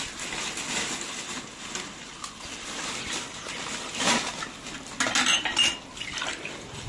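Small glass tea cups being rinsed and rubbed by hand over a metal tray, with faint water sounds and glass clinking. A few clinks come in the second half, the sharpest about five and a half seconds in, ringing briefly.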